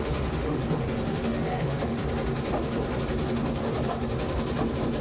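Steam train running, heard from an open carriage: a steady rumble of wheels on the rails with scattered knocks and clatter.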